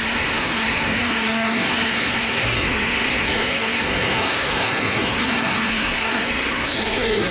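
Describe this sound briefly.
Cardboard baler machinery running.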